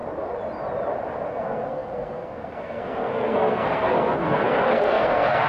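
Jet noise from a Eurofighter Typhoon's two EJ200 turbofan engines as the fighter flies close past, swelling to its loudest about four and a half seconds in.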